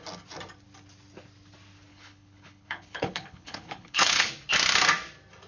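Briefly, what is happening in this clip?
Milwaukee cordless impact wrench hammering in repeated bursts.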